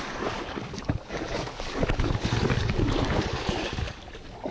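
Shallow water splashing and sloshing irregularly as people wade through it and sweep their hands through it, trying to grab a carp.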